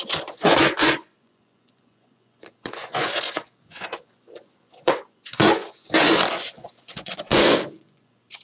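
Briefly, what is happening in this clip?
Hands squeezing and rubbing a large clear blue balloon, its skin squeaking and crackling in short scratchy bursts.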